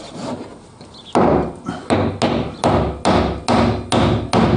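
A quick run of sharp knocks on timber, about two to three a second, starting about a second in. A wooden staircase part is being knocked into position.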